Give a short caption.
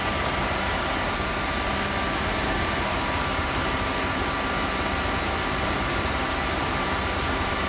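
Roomba robot vacuum running, heard from on top of it: a steady hum of its motors and suction fan with a constant whine. One sharp knock comes late on.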